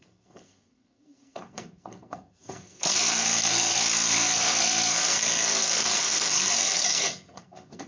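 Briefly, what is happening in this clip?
Catpower 4226 cordless impact wrench hammering as it drives an 8x100 mm lag screw into the hard, knotty part of a wooden log.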